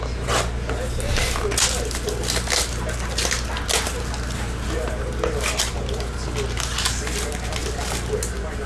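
A cardboard trading-card mini box being torn open, with plastic wrapping crinkling, making scattered sharp crackles and taps. A steady low hum runs underneath.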